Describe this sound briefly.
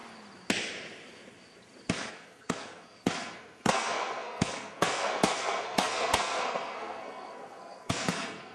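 A 30-shot, 500-gram 'Magician' firework cake firing: a rapid series of sharp shots, each fading away, with glittering star bursts that swell into a dense crackle at times.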